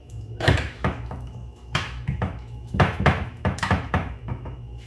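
Raw chicken being mixed by hand in a yogurt and spice marinade in a glass baking dish: a run of about nine light, irregular taps and knocks against the glass.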